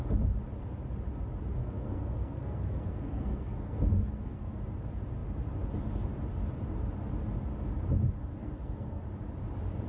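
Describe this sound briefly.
Car road noise heard from inside the cabin at highway speed: a steady low rumble of tyres and engine.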